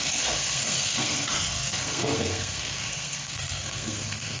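Onions, curry leaves and coarsely ground fennel, cumin, pepper, ginger and garlic paste sizzling in hot oil in a kadai, stirred with a steel spatula that scrapes and clicks against the pan. The sizzle eases a little toward the end.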